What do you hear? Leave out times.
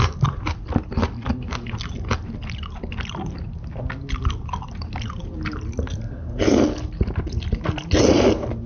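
A person chewing and biting food.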